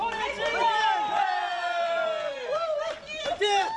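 People's voices calling out in long, drawn-out shouts whose pitch slowly falls, typical of cheering runners on.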